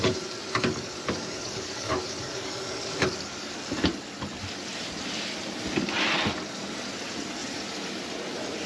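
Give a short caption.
Water running and splashing in a kitchen sink.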